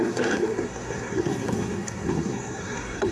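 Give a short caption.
Plastic tweeter trim panel on a car door being pulled off by hand: a few sharp plastic clicks and snaps with rustling handling in between.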